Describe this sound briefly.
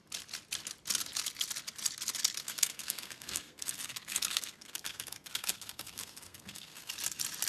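Fast, dense tapping on Christmas decorations close to the microphone, a rapid run of sharp clicks and taps with a few brief pauses.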